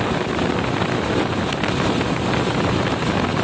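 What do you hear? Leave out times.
Wind rushing steadily over the microphone of a moving motorcycle, over the even hum of its engine at a constant cruising speed.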